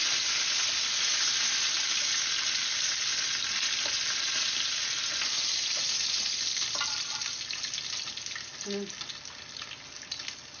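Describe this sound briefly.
Chicken pieces sizzling in a frying pan.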